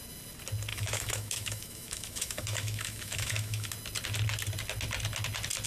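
Computer keyboard keystrokes clicking in three quick bursts with short pauses between, as a shell command is typed.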